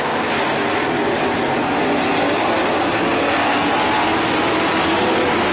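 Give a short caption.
A pack of dirt-track stock cars racing at speed, their engines blending into one loud, steady drone.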